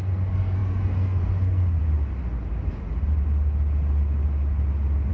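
Car engine and road noise heard inside the cabin of a moving car: a loud, steady low drone that drops to a lower pitch about one and a half seconds in.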